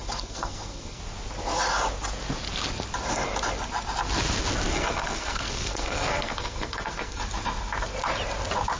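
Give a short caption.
Pencil scratching in short, irregular strokes as it traces around the base of a camera bracket on a baseboard.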